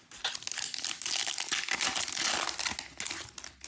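A 2022 Panini Zenith football card pack's wrapper being torn open and crinkled by hand. It is a dense run of crackling for about three seconds, loudest in the middle, that dies away near the end.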